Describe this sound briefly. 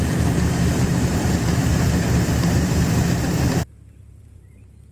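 Farm machine's engine running loudly while maize grain pours from its unloading spout, a dense steady rush with a low hum.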